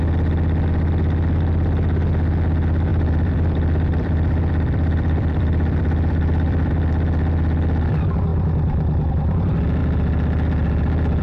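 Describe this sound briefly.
Vehicle engine running steadily on the road, loud on the recording.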